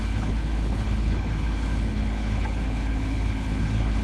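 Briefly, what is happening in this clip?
Small open boat's engine running steadily, a low even hum with a faint steady high whine over it, heard from on board.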